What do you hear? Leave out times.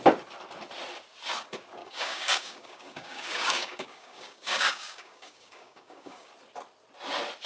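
Wide drywall knife scraping thin joint compound across a wall in a skim coat.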